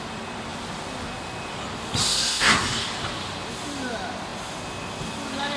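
Injection moulding machine running a 24-cavity preform mould with a steady drone. A little over one and a half seconds in, there is a sudden short loud hiss lasting about half a second, ending in a sharp clunk as the machine moves through its cycle.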